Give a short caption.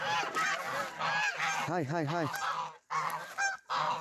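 A flock of domestic geese honking.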